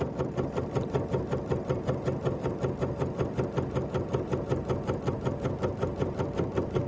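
Bernina sewing machine stitching a seam through cotton quilt fabric at a steady speed, its needle strokes making a fast, even rhythm.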